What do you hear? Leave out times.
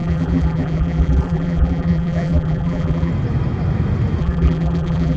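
Parade vehicles, a pickup towing a boat trailer among them, creeping past at walking pace.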